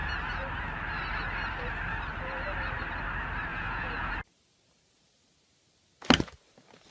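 A large flock of geese in flight, a dense, continuous chorus of many overlapping honking calls for about four seconds that cuts off abruptly. A short, loud sound follows near the end.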